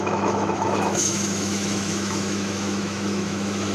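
Tabletop wet grinder running steadily: its motor hums while the stone rollers turn in the steel drum, grinding soaked rice.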